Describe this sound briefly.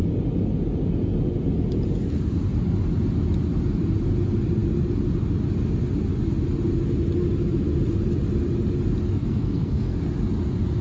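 RYKO UltraSonic 2001 overhead car wash running: a loud, steady low rumble.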